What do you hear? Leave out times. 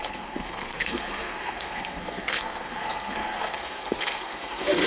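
Low outdoor background with scattered light clicks and knocks.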